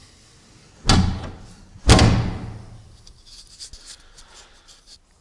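Two loud slams about a second apart, the second louder, each followed by a short ringing tail: locker lids on an aluminium fishing boat being shut. A few faint clicks and rattles follow.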